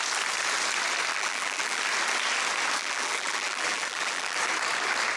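A large seated audience applauding steadily, the clapping tailing off near the end.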